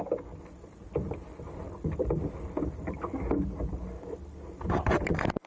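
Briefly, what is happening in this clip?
Sea water slapping and sloshing against a kayak hull, with irregular splashes and wind rumbling on the camera microphone.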